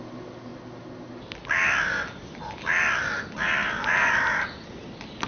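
Crows cawing: about five separate caws in a loose series, starting about a second in.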